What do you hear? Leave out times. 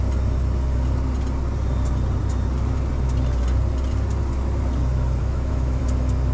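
Farm tractor engine running steadily as the tractor drives along, a constant low hum that holds one speed throughout.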